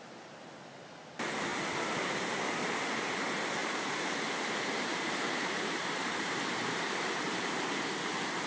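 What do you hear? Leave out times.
Floodwater of the swollen Big Thompson River rushing, loud and steady.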